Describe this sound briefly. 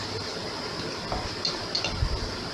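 A few faint, light clicks and taps from plastic resin mixing cups and a wooden stir stick being handled.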